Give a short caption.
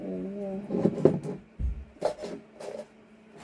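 Sharp clicks and taps with a dull thump, from small plastic pots, lids and tools being handled and set down on a worktable, after a short hummed "mm" from the worker.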